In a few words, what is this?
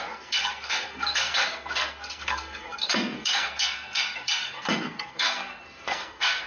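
clinking objects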